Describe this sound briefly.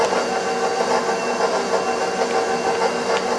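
KitchenAid stand mixer running steadily, its motor giving a constant hum as it beats powdered-sugar frosting in the steel bowl.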